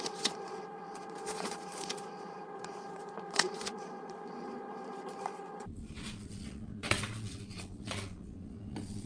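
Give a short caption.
Paper planner sheets and stickers handled by hand: rustling, crinkling and small ticks as sticker sheets are peeled, pages lifted and stickers pressed down.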